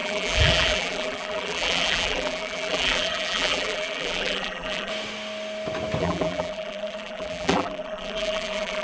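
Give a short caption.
lubluelu 008 cordless stick vacuum running with a steady whine while its floor head is pushed back and forth over a hard wood-look floor. A few sharp clicks and knocks come through now and then.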